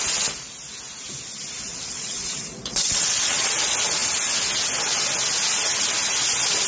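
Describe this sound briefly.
PrimeWeld Cut60 plasma cutter cutting steel plate at 60 amps, a loud, steady hiss of the arc and compressed air.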